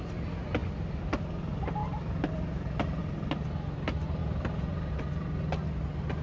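Footsteps of someone walking at a steady pace, a sharp step a little under twice a second, over a steady low motor-vehicle engine hum.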